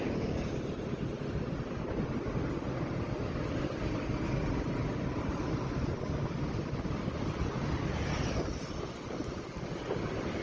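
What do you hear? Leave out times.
Steady road rumble of travelling along a busy city street: low traffic and engine noise with wind buffeting the microphone, swelling now and then as motorbikes pass.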